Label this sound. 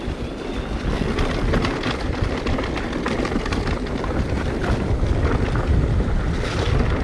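wind noise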